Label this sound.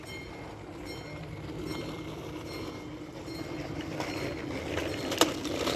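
level crossing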